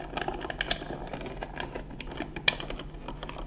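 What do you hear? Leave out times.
Small clicks, scratches and rubbing as electrical wires and a three-way wall switch are handled and pushed into a wall electrical box, with several sharper clicks spread through.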